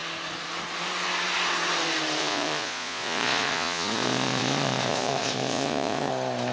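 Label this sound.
car engine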